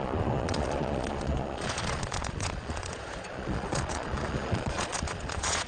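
Wind rumbling on the microphone, then a run of irregular sharp clicks and crackles from about two seconds in, the loudest near the middle, as the lure is reeled up to the rod tip.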